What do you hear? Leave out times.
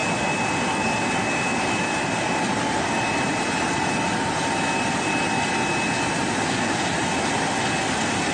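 Industrial air-bubble fruit and vegetable washing machine running: a steady, loud mechanical noise with a high whine.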